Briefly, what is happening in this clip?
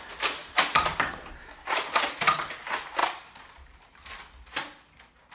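Nerf blasters in use.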